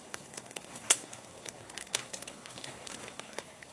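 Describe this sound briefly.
Wood campfire crackling, with irregular sharp pops and snaps over a low hiss.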